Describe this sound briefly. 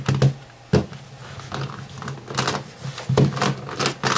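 Rex Cube, a corner-turning plastic twisty puzzle, clicking and clacking as its corners are turned fast, in bursts of rapid clicks with brief pauses between them.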